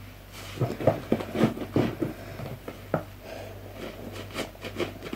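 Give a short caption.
Wet, soapy bath sponge squeezed and squished in foam.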